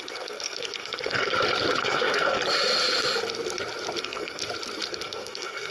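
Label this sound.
water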